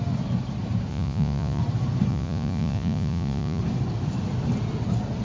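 Motorcycle engines running at low speed as motorcycle-and-sidecar tricycles roll past one after another, a steady low rumble with no break.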